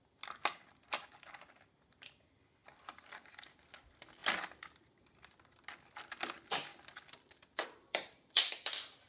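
Plastic bottle caps clattering against each other and a plastic dish as a budgerigar rummages through and tosses them: irregular clicks and rattles, with the loudest clacks near the end.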